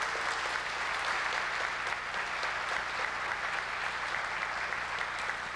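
A large congregation applauding, a dense, steady clatter of many hands clapping.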